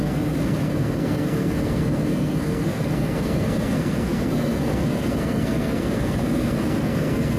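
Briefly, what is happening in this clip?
Inside a moving car on a highway: a steady drone of engine and tyre noise at cruising speed.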